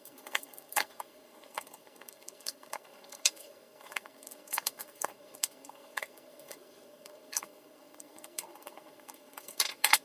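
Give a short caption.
Irregular light clicks and ticks of small parts being handled and fitted: metal screws, aluminium spacers and plastic parts of an RC car kit being assembled by hand.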